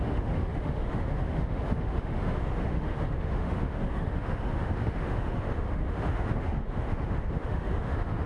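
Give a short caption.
Steady wind rush buffeting the microphone of a camera on a moving cruiser motorcycle, with the engine and road noise running underneath at cruising speed.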